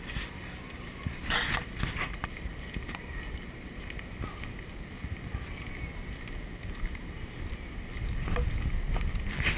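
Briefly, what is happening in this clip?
Handling noise from a moving action camera: irregular knocks and rubbing on the camera body over a low, rumbling wind-like noise.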